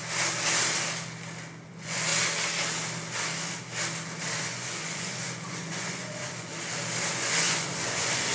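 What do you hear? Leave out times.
Disposable plastic gloves crinkling and rustling in short, uneven strokes as the hands work hair dye through the hair, over a steady low hum.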